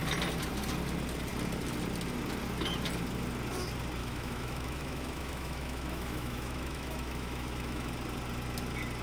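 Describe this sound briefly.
Diesel engine of a Doosan DH55 mini excavator running steadily under load as the machine pushes down on its boom and bucket to raise its tracks onto a truck bed, with a few light knocks.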